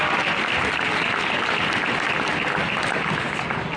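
Audience applause, many hands clapping at once, thinning out toward the end, with a high held cheer from one voice ending in the first moment.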